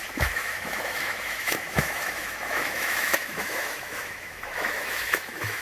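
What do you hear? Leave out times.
A swimmer doing the butterfly stroke in a shallow river.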